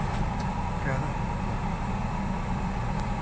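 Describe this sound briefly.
Low, steady rumble of a car running, heard from inside the cabin.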